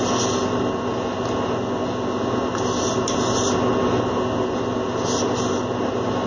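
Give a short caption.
Steady faint electrical mains hum, with a few faint soft swishes of a small paintbrush being flicked to splatter paint.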